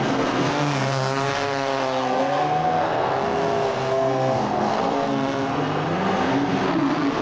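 Race car engines passing on a circuit, several at once, their pitch rising and falling as the drivers rev and shift.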